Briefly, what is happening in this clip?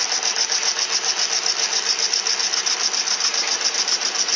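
10-inch Logan metal lathe running under power feed, its high-speed steel tool bit taking a 20-thou roughing cut through weld buildup on a spinning PTO gear part. A steady mechanical whirr from the lathe's drive, with cutting hiss and a fast, regular pulse.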